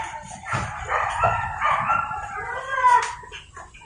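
A dog howling and whining in drawn-out calls that waver up and down in pitch, fading out a little after three seconds in, with a few light clicks alongside.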